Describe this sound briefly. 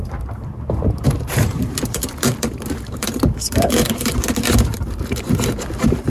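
A knife cutting through a cardboard box, with irregular soft scrapes, clicks and crinkles as the cardboard and its plastic-wrapped contents are handled.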